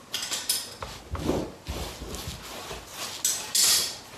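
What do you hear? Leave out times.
Paintbrush stroking paint along wooden chair rail molding: a few short soft brushing swishes.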